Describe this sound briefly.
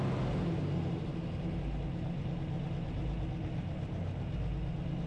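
BMW 328-type 2.0-litre straight-six race-car engine idling steadily.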